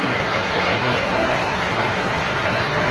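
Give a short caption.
Massey Ferguson tractor diesel engines running steady under heavy load, straining to push a loaded trolley that is bogged down in wet ground.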